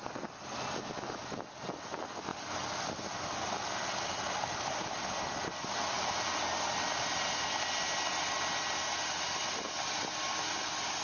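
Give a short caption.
1998 International water truck running while its spray system jets water onto the ground: a steady rushing hiss over the diesel engine.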